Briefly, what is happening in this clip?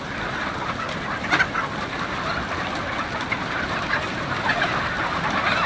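A large flock of chickens clucking and calling all at once, a dense overlapping din that grows steadily louder as more birds pour out.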